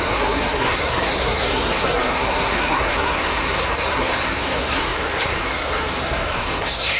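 Passenger coach running steadily over the rails with a continuous rumble of wheels on track. About seven seconds in, a short, high wheel squeal rises over it.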